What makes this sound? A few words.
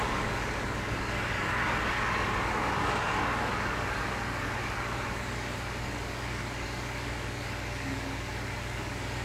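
car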